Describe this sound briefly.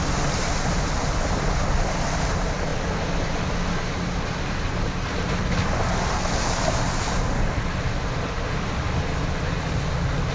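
Steady, loud rushing noise with a low drone beneath it: an off-road Jeep on the move, with wind buffeting the microphone.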